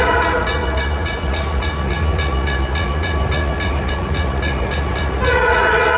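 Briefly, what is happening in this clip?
Railroad crossing bell ringing steadily as an R J Corman switcher locomotive approaches, its low engine rumble growing louder.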